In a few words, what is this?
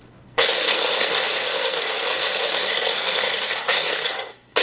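food chopper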